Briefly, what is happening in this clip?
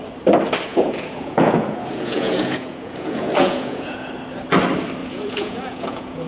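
Demolition workers stripping hoarding boards and sheeting off a shopfront.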